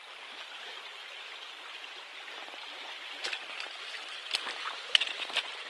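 Shallow creek running steadily over rocks. From about halfway in, a few short crunches, footsteps on the loose flat stones of the creek bank.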